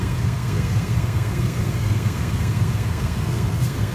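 BMW 3 Series heater blower motor running steadily as a low, even rumble of fan and airflow, with no squeak or rattle: its bearings are freshly greased and the earlier squeaking noise is gone.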